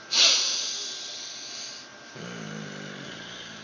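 A man's sharp, loud breath out, rushing hard onto the phone's microphone and trailing off over about two seconds. Then a low, steady hum in his throat runs to the end.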